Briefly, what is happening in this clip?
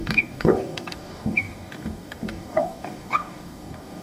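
Marker squeaking on a glass lightboard as it writes: a string of short, faint squeaks with a few light taps.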